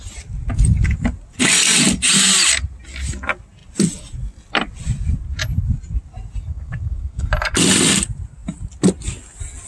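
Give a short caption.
Cordless impact driver driving screws into a wooden stool frame in four short bursts.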